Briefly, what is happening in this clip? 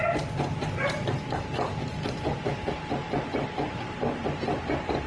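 Kitchen knife knocking on a wooden chopping board as garlic cloves are crushed and chopped.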